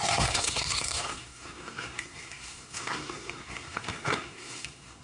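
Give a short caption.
Wet, soapy wool locks squeezed out by hand over a bowl of wash water.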